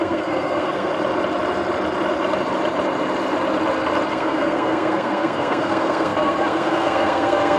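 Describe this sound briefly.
Sur-Ron electric dirt bike riding along: the electric motor and chain drive whine over tyre and wind noise.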